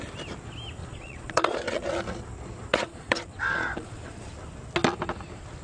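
Birds calling: three short chirps, then harsher calls, with several sharp knocks in between.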